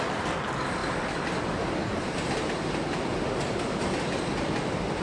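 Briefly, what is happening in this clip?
Budd R32 subway train pulling out of an underground station.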